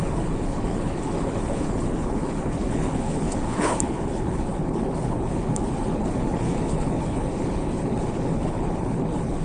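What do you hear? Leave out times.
Steady road and engine noise inside a truck cab cruising along a highway.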